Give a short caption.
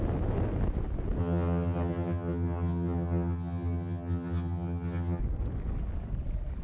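Loud wind rushing over a helmet-mounted action camera's microphone on a fast mountain-bike descent, mixed with the tyres on loose dirt and frequent short knocks and rattles from the bike over the rough trail.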